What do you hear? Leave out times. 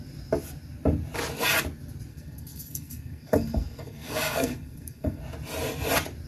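Hand plane shaving a light wood strip flush with a cedar board.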